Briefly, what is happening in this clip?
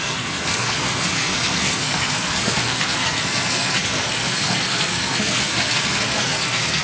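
Tap water running steadily into a bathtub, the stream falling onto a wet cat and the tub floor.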